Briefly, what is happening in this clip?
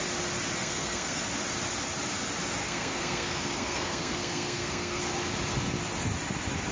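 SYY-350 tunnel-type crate washer running: a steady hiss of its water spray jets over a steady hum from its pump.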